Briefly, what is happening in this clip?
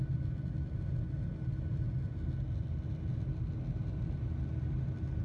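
Cabin noise of a Boeing 737-800 in its climb after takeoff, heard from a window seat beside the wing: the CFM56-7B turbofans give a steady low roar with a steady whine on top.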